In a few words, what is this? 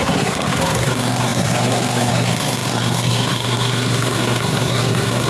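water pump engine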